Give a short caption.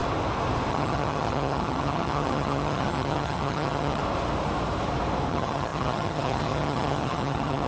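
Engines and propellers of the Ro-Ro passenger ferry Shirahama Maru running as it manoeuvres in to berth.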